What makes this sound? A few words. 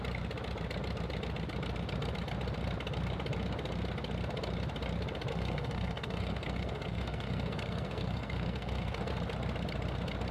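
aircraft engine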